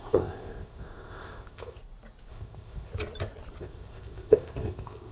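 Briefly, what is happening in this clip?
Metal pull-chain lamp socket being handled and pressed together.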